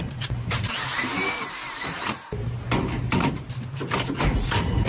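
Electric drill motor running in runs as it drives screws into galvanized steel furring channels, with sharp clicks and knocks of metal throughout; the motor stops briefly about halfway through and starts again.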